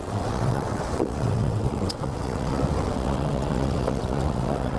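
Sailing yacht's auxiliary engine ticking over at idle, a steady low hum, under a wash of wind and water noise.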